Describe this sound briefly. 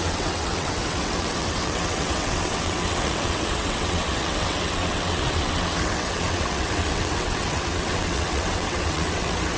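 Jiktang Falls, a wide curtain waterfall partly iced over, pouring into its plunge pool: a steady, dense rush of falling water that does not change.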